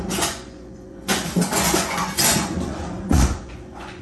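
Spatula scraping and stirring a thick flour mixture in a blender jar, with small clicks and a scraping, rustling stretch, then one sharp knock about three seconds in.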